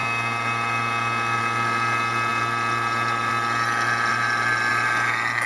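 HVAC vacuum pump running steadily under load, a constant low hum with higher whining tones above it. It is early in the evacuation of an R410a heat pump system, with the vacuum gauge still off the top of its scale.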